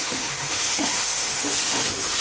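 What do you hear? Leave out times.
Wooden spatula stirring and scraping cooked samak rice in a non-stick pan, with a few knocks of the spatula against the pan over a faint sizzle from the heat.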